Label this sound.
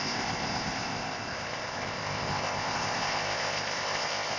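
tractor engine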